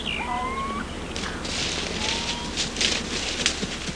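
Woodland birds chirping with a few short rising whistles, then from about a second and a half in a dense run of high rustling crackles, over a steady low hum.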